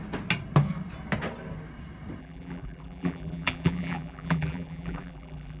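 Anchovy and dried-pollack broth boiling in a saucepan while a slotted ladle scoops out the anchovies and pollack, knocking and scraping against the pot in a string of irregular sharp clicks.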